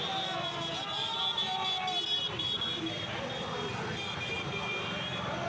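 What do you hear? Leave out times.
A convoy of motorcycles, scooters and cars passing close by on a road, their engines running, amid people's voices in the roadside crowd.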